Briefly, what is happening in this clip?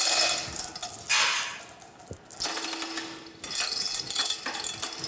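Manual chain hoist lowering a boring-mill table: the hand chain rattles through the hoist in several bursts with short pauses as it is pulled.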